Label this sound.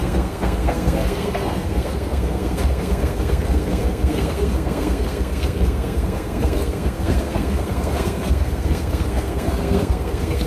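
steam locomotive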